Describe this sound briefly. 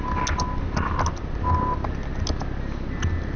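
Computer keyboard keys clicking irregularly as text is typed.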